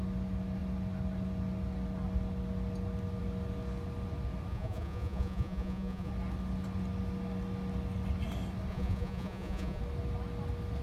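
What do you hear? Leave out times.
Jet airliner's engines heard from inside the cabin: a steady hum with several held tones.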